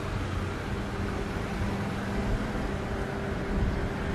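Road traffic: a steady rumble, with a vehicle engine's hum setting in about half a second in.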